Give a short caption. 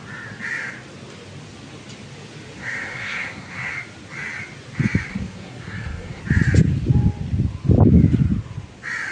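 Crows cawing repeatedly.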